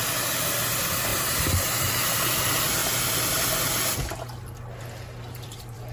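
Kitchen faucet running a stream of water into a plastic bowl of rice, shut off abruptly a little after three and a half seconds in. After that comes a quiet swishing as a hand rinses the rice in the water.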